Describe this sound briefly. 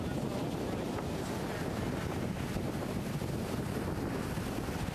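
Wind buffeting the microphone over the wash of surf running up the sand.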